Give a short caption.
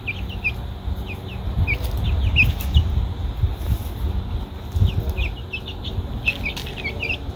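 Young silkie chicks peeping: clusters of short, high cheeps as they forage.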